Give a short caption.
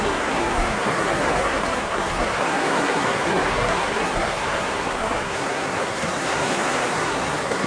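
Small waves breaking and washing up a flat sandy beach.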